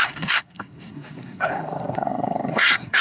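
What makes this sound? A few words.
dog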